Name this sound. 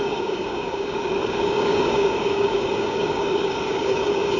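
river water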